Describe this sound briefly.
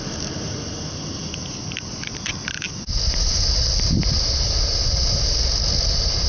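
Outdoor ambience with wind rumbling on the microphone.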